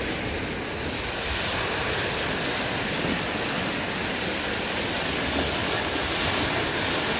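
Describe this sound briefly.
Small sea waves breaking and washing up over a concrete slipway.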